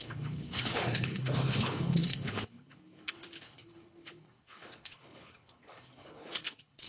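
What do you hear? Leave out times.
Hand ratchet wrench clicking in quick, uneven strokes as a bolt is turned during suspension and steering work.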